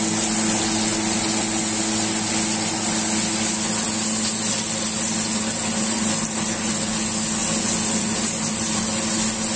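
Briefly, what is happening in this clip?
A loud, steady machine hum with a few steady tones. Over it, a T-bone steak sizzles in bubbling butter in a pan as its fat edge is seared.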